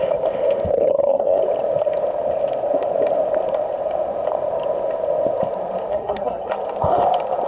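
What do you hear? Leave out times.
Muffled underwater sound picked up by a submerged camera.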